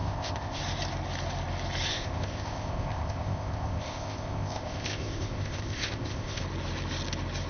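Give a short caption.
A farm tractor engine and corn harvesting machinery running with a steady, unchanging low drone. Dry corn husks and leaves crackle in short, scattered bursts over it as an ear is husked by hand.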